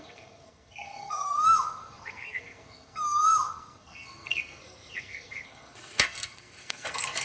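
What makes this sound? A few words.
cow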